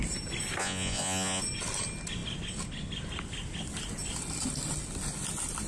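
Dry wooden kindling sticks and dried leaves being handled in a brick fire pit: scattered light clicks and rustles, with one sharper knock about a second in. The small clicks go on as the leaves catch fire near the end.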